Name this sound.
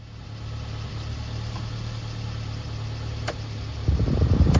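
blower fan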